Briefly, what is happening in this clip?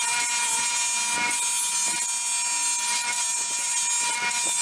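Electric bench grinder fitted with a buffing wheel running with a steady whine, with the hiss of a metal letterpress quoin key being pressed and worked against the spinning wheel.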